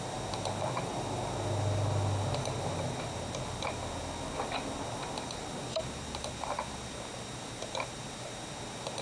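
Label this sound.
computer mouse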